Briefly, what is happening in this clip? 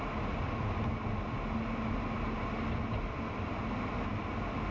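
A car driving steadily, heard from inside the cabin: even road and engine noise with a faint steady hum.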